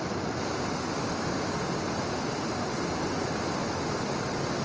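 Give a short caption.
Waterfall, a steady, unbroken rush of falling water.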